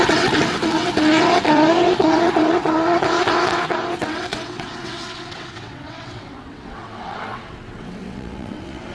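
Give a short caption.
Drift car engines revving hard, the pitch sweeping up and down again and again, over the hiss and squeal of tyres sliding sideways.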